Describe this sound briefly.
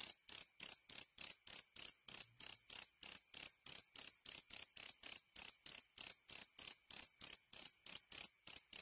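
A cricket stridulating, its raised wings rubbing together: a loud, high-pitched chirping made of rapid, evenly spaced pulses that runs on without a break.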